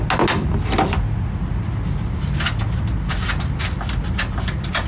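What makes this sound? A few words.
ratchet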